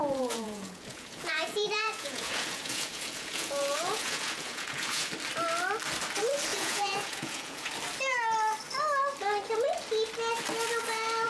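High-pitched wordless voices of a baby and young children, starting with one long falling vocal sound and then short squeals and babble, with wrapping paper rustling as presents are handled.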